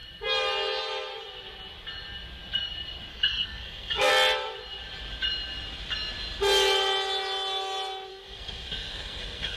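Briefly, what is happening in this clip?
Diesel freight locomotive horn sounding for a grade crossing, a long, a short and a long blast, over the rumble of a train.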